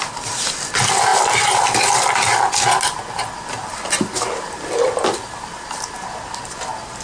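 Small rolled paper slips rattling and clicking as fingers stir through them inside an open box, for about two seconds, followed by a few soft clicks as one slip is picked out.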